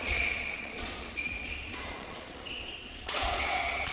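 Sports shoes squeaking on a badminton court floor in short high squeaks, repeated several times, with a few light thuds and knocks. From about three seconds in, a general hall noise rises.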